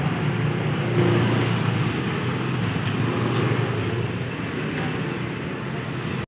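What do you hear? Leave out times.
Street traffic: motorcycle and car engines running and passing at close range.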